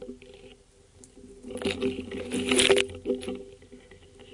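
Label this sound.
rustling brush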